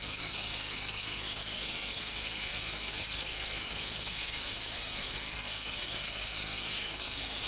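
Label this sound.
impact wrench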